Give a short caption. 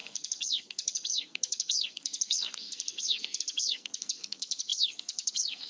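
Hill prinia (cigun) singing.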